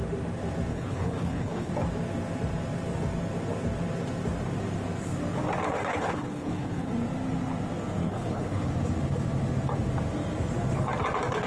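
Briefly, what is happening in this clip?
A spatula stirring and scraping rice in a steel frying pan over a gas burner, in several bursts of quick scrapes and knocks against the pan, over a steady low hum.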